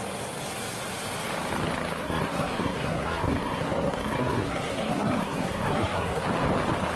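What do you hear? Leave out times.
Helicopter running, a steady rotor and engine noise with a low hum.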